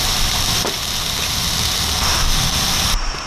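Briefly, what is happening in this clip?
Slices of beef tongue sizzling on a grill plate, a steady hiss, with a few light clicks of chopsticks on an aluminium mess tin.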